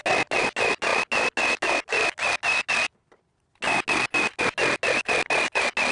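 Ryobi P517 brushless reciprocating saw cutting through pine 2x4s, heard as an even train of short chopped bursts, about five or six a second, from sped-up footage. The bursts stop for about half a second a little past two and a half seconds in, then resume.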